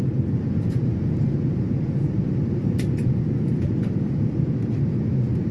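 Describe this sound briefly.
Steady low rushing cabin noise inside a Boeing 787-9 airliner, even throughout.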